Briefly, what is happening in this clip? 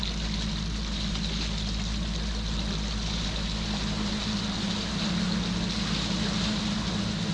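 Bass boat's outboard motor running steadily at low speed, a constant even hum.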